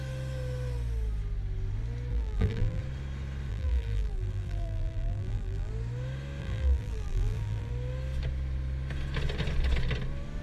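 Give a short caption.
Mustang compact wheel loader at work: its engine runs under load while the hydraulic whine rises and falls over and over as the bucket pushes into a pile of grass clippings and the boom lifts.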